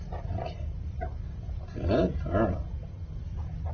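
A toddler's wordless vocal sounds, twice, the second louder, with a few light clicks of wooden toy blocks being handled, over a steady low hum.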